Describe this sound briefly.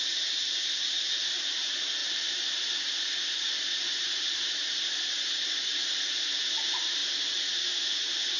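Steady, high-pitched insect chorus, with a few faint short calls over it now and then.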